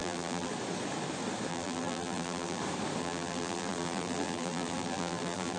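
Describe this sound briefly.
Muddy floodwater rushing and churning as a torrent through a drainage channel and over its concrete edge: a steady, loud rush of water.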